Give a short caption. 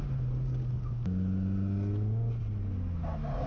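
Car engine revving up and down again and again under throttle, as when a car is being drifted, with its pitch climbing and falling in repeated swings.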